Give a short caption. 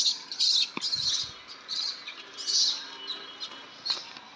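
Rhesus macaques screeching in repeated harsh, high-pitched squeals.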